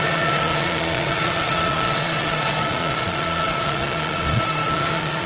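Compact tractor engine running at a steady, even speed while pulling a single-bottom plow through heavy clay sod.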